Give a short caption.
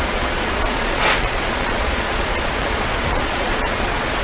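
A steady, even hiss with nothing else standing out.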